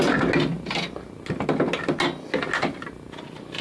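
Plastic chargers, power adapters and their cords being handled and set down on the carpet liner of a metal toolbox drawer. It rustles and clatters, busiest in the first half-second, then gives a few sharp clicks, the strongest about two seconds in.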